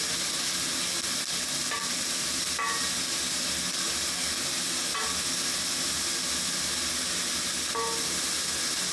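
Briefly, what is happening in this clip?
Chopped onions sizzling as they fry in hot oil in a stainless steel pot while being stirred with a wooden spoon. A few sharp knocks of the spoon stand out.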